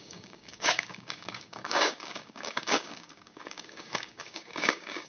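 Foil trading-card pack being torn open and crinkled by hand, in a string of irregular crinkles and rips, the loudest about a second and one and a half seconds in.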